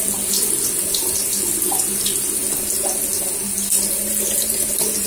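Water running steadily from a tap into a sink, with a few faint clicks.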